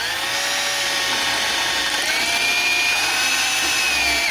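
Cordless drill running a long 3/8-inch bit into an aluminium swing arm, drilling out a stripped chain-adjuster bolt hole for a thread-repair insert. The motor whine spins up at the start, steps higher in pitch about two seconds in, and cuts off near the end.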